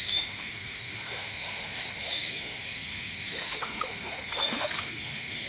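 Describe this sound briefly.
Steady night chorus of insects trilling at several high pitches.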